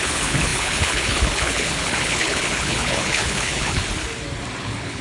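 Three-tiered stone fountain splashing into its basin, a steady rush of falling water that fades about four seconds in.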